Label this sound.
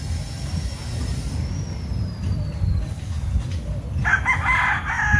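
rooster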